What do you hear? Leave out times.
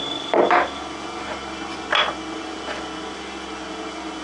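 Scattered knocks and clicks of a steel blade and waterstones being handled and set down in a wooden stone holder on a workbench.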